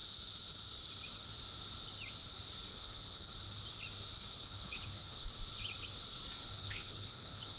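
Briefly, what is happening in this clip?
Steady high-pitched chorus of insects.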